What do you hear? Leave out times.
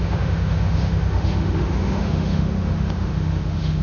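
Electric rotating display stand (bonsai turntable) running, a steady low motor hum as it slowly turns the potted tree.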